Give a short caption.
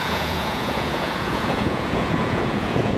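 Class 59 diesel locomotive, with its EMD two-stroke V16 engine, hauling a train of coaches: its engine and the wheels on the rails make a steady noise throughout, with wind on the microphone.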